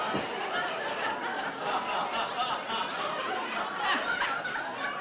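Studio audience laughing, many people at once, at a steady level.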